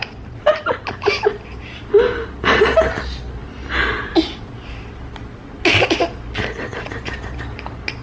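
A baby girl laughing in repeated bursts of giggles, with a loud outburst about five and a half seconds in. It is the giggling of an overtired baby who laughs for no reason near bedtime.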